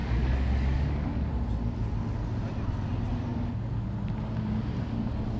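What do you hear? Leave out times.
Diesel locomotive engine running steadily with a low hum as it moves the rocket's rail transporter.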